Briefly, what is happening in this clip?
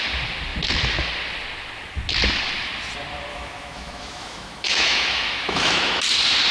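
Hand-pelota ball smacking off players' hands and the fronton's walls and floor.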